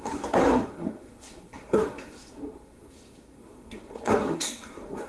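Plastic golf discs and a cardboard box being handled during unpacking: a few sharp knocks and scrapes, the loudest about half a second in, another near two seconds, and a pair a little after four seconds.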